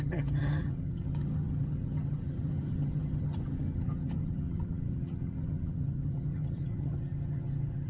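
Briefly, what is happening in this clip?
Zastava Yugo's small inline-four engine running steadily, heard from inside the cabin as the car creeps forward in low gear; its note wavers a little early on.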